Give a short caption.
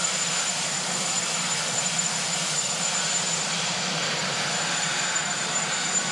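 Marine One, a Sikorsky VH-3D Sea King helicopter, running on the ground: a steady, loud rush of turbine engines and rotor that holds level throughout.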